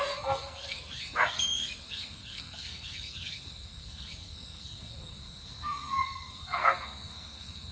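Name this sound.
dog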